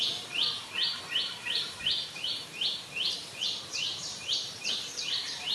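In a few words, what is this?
chirping animal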